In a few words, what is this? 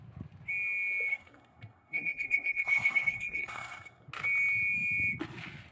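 whistle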